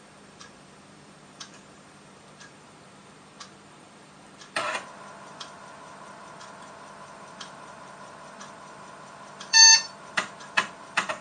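Schneider Euro PC, an 8088 keyboard computer, switched on with a click about five seconds in, then a faint steady hum. Near the end its speaker gives a single short beep, the normal power-on beep with no CMOS error beeping now that the dead backup accumulator has been replaced, followed by a quick run of clicks.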